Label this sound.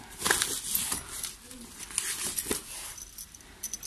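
plastic wrap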